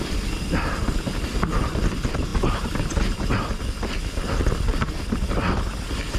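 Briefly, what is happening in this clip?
Commencal Meta HT hardtail mountain bike running downhill over rough trail: a steady rumble of tyres on dirt and rock, with irregular clattering and knocks from the bike over the bumps.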